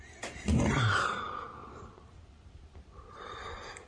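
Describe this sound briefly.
A person breathing audibly close to the microphone.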